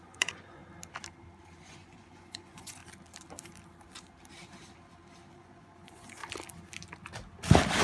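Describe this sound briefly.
Plastic bag and bubble wrap around spray paint cans crinkling and rustling as the cans are handled and unwrapped. The crinkling comes in two spells.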